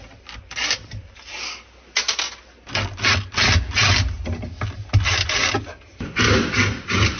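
Cordless impact driver with a long extension bit rattling in several short bursts as it drives screws through a metal drawer slide into a wooden cabinet side. The longest bursts come past the middle and near the end.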